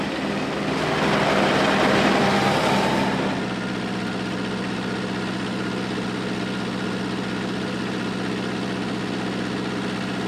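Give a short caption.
Iseki SXG216 ride-on mower's diesel engine running. Its loudness and pitch shift several times.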